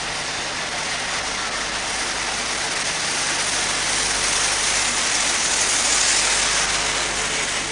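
British Rail InterCity 125 High Speed Train (Class 43 power car and its coaches) passing along the platform at speed. The rushing noise grows as the power car draws level, peaks about six seconds in as the coaches go by, then eases slightly.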